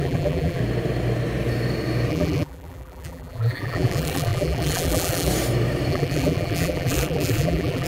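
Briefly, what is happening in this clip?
Steady electric hum with a hissing wash from a tailor's hose-fed steam iron and its pressing equipment while a suit sleeve is pressed.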